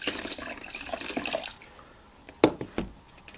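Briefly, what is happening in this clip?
Liquid poured from a glass over a washing-machine heating element, splashing into a bucket of lemon salt and vinegar solution in two spells.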